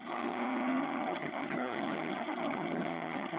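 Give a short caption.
Sony SRF-59 pocket radio's small speaker playing broadcast voices while it is tuned, the stations cutting in and out with brief gaps, static and a few gliding whistles between them. This is typical of AM reception, which the owner says comes in very well on this set.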